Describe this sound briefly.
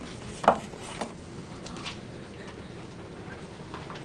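White paper boxes being picked up and set down on a wooden tabletop, giving a handful of separate light knocks.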